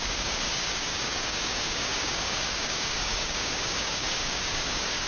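Steady hiss with a low rumble underneath: the background noise of the recording's microphone, with no distinct event standing out.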